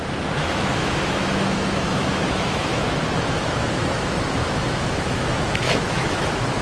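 Steady rush of river water pouring over a low dam. A brief knock about five and a half seconds in.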